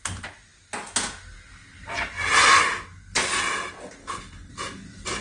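Hand-held gas lighter clicking a few times at a stove burner, then the burner catching with a hiss of gas, twice. A couple of light metal knocks near the end as the steel steamer pan is set on the flame.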